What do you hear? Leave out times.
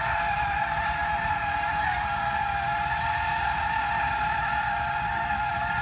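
A small car's tyres scrubbing sideways along the asphalt as a heavy truck shoves it, giving a continuous high screech that wavers slightly in pitch. Under it is the low rumble of the truck and road.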